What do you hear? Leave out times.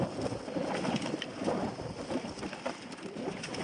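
Mountain bike ridden fast down a forest singletrack: tyres rolling and crackling over dry leaves and dirt, with many quick knocks and rattles from the bike over bumps and wind rushing over the camera's microphone.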